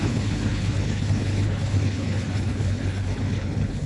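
Heavily loaded Mahindra truck's diesel engine pulling steadily uphill, heard from inside the cab as a continuous low drone.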